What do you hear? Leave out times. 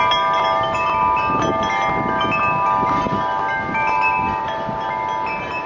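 Wind chimes ringing continuously in strong wind, many overlapping sustained notes, with gusts of wind buffeting the microphone now and then.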